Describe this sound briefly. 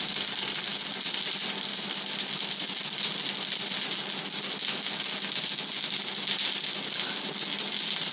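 Breaded fish fingers frying in oil in a pan: a steady sizzling crackle.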